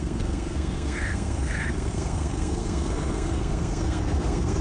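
AGE-30 diesel-electric locomotive's engine rumbling steadily as it approaches at low speed, with two short chirps a little after a second in.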